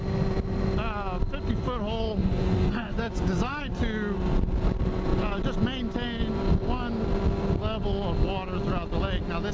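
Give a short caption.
Suzuki GSX-R sport bike's inline-four engine accelerating through the gears.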